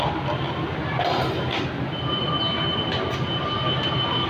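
Steady whirring of an electric stand fan, with sharp knocks from the fan being handled near the start and about a second in. A thin steady high whine comes in about two seconds in.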